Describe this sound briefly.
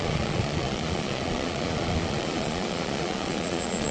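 Steady rushing noise of surf breaking on the beach.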